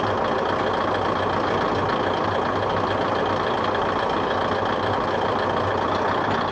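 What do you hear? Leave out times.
Kominato Railway KiHa 200 series diesel railcar idling steadily.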